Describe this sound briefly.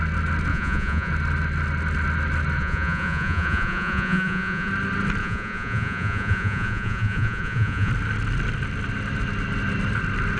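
Engine and road noise of a moving road vehicle heard from on board.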